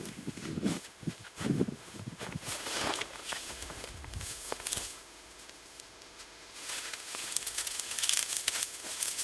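A short-handled trowel digging and scraping in garden soil while dry, dead potato vines rustle and crackle as red potatoes are dug out by hand. Dull thuds of soil come in the first couple of seconds, and a louder run of crackling from the dry stems comes about seven seconds in.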